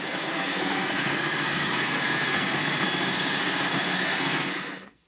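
Early electric sewing machine running as it stitches fabric: the motor's whine rises as it speeds up in the first second, holds steady, and stops about five seconds in.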